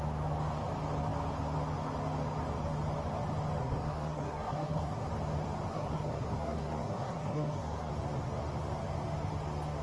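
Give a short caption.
Twin Garrett TPE331-12 turboprop engines of a Fairchild Swearingen Metroliner, heard from inside the cockpit during the landing rollout.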